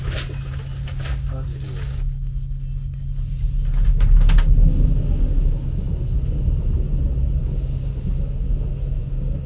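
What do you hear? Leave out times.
Inside a Mugunghwa passenger car: a steady low hum fills the car.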